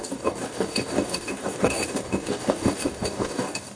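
Honey Nut Cheerios poured from the box into a bowl: dry cereal pieces landing in a steady stream of rapid, irregular clicks.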